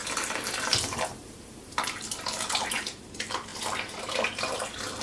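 Hot sparge water poured from a plastic measuring jug onto the mash in a bucket, splashing and trickling as the grain bed is topped up. The pour breaks off twice, briefly, about one and about two and a half seconds in.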